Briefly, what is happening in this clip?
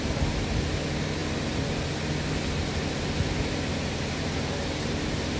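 Steady workshop background noise: an even rushing hiss over a low hum, with no distinct knocks or tool sounds.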